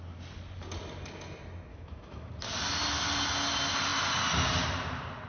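Cordless drill driving a screw through curved steel framing track into a plywood jig. It starts with a few light clicks of handling, then runs under load for a little over two seconds and winds down near the end.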